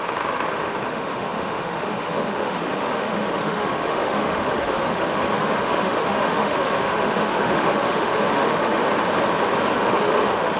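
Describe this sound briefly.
Vintage tram running on the steep cable-assisted funicular section of the Trieste–Opicina tramway.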